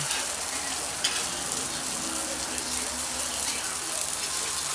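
Pupusas sizzling on a hot flat-top griddle, a steady crackling fry.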